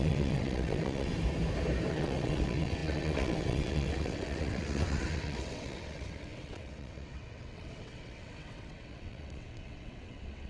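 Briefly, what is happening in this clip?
CN freight train's tank cars rolling past close by, the steady loud rumble of steel wheels on rail.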